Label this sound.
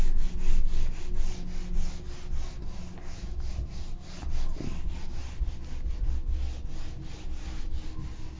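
board eraser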